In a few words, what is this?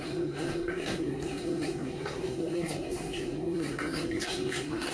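room tone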